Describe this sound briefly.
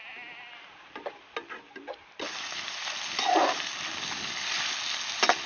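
Sliced onions sizzling as they fry in a metal pan, with the clicks and scrapes of a spoon stirring.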